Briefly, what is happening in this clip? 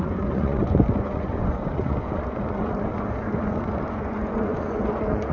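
A vehicle running steadily while moving slowly, with a steady low hum and wind rumbling on the microphone.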